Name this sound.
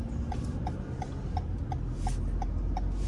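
car interior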